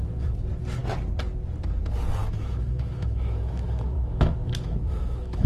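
Handling noise on a camera being picked up and moved: rubbing and scattered light knocks over a low steady rumble.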